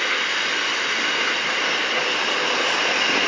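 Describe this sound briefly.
Container wagons of a long freight train rolling past on the track: a steady rush of steel wheels on rail, with a thin high squeal from the wheels.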